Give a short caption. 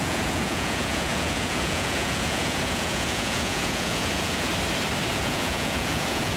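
Svöðufoss waterfall and its cascades: a loud, steady rush of falling water, heard from near the brink.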